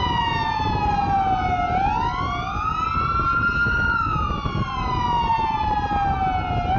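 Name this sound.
police siren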